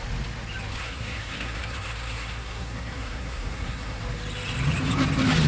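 Diesel engine of earthmoving machinery running steadily, swelling louder for about a second near the end.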